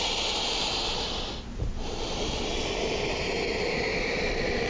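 A person's deep breathing close to the microphone during a yoga pose: one long breath, a brief pause about two seconds in, then another long breath.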